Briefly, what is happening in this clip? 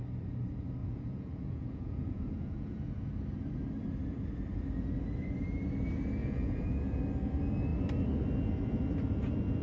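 Airbus A321's jet engines heard from inside the cabin.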